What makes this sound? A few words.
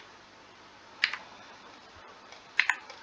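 computer keyboard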